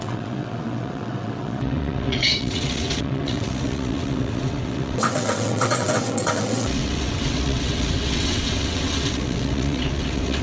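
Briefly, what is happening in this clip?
Garlic slices frying in hot oil in a wok under a steady hum, with a few sharp metallic clinks of a skimmer and utensils against the wok and bowl.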